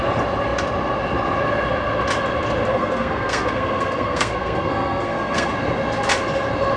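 JR East E233-1000 series electric train running along the line: a steady whine of several tones over the rumble of the wheels. Sharp clicks, about one a second, come as the wheels cross rail joints.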